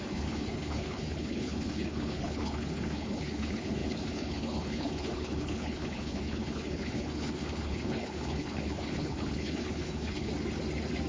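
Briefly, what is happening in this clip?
Water pouring and trickling steadily into a pond, over a low steady hum.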